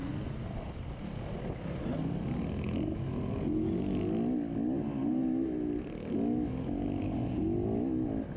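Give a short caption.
Enduro motorcycle engine being ridden on a dirt track, its pitch repeatedly rising and falling as the throttle is opened and closed through the gears, over a constant low rumble.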